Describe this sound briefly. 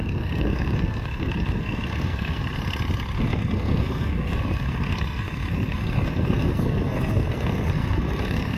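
Farm tractor's diesel engine running steadily under load while pulling a tine cultivator through ploughed soil.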